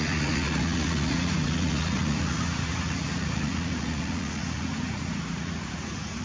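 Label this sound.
vehicle engine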